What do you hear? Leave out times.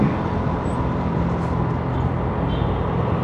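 Small motorcycle riding through city traffic: its engine running under steady wind and road noise, with surrounding traffic and a passing bus.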